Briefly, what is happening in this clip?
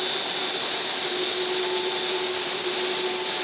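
WPC profile extrusion line running: a steady mechanical hiss with a constant hum and a high, even tone.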